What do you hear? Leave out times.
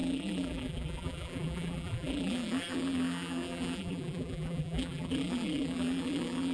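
KTM 525 dirt bike's single-cylinder four-stroke engine under way, its note rising and falling again and again as the throttle is worked through the gears, heard from the rider's helmet.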